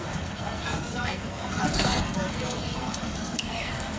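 The curved sliding doors of an MEI hydraulic glass elevator open against a background of faint voices, with one short, sharp metallic clink about halfway through.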